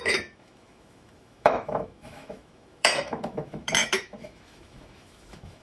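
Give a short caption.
Dishes being put away from a drying rack: an irregular clatter of ceramic clinks and knocks as plates, bowls and mugs are lifted out and set down, some in quick runs of two or three, with short pauses between.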